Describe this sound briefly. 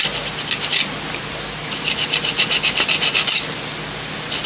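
Diamond file rubbed back and forth over the copper contact of a brake light switch plunger, in several short runs of quick strokes with brief pauses between. The file is smoothing off pitting and lumps that left the contact barely touching, so the switch was not shutting off fully.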